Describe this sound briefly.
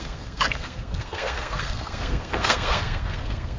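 Wind buffeting the microphone in irregular gusts over a steady low rumble, on a small outrigger boat at sea.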